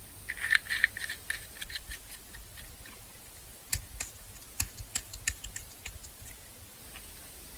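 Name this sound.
fountain pen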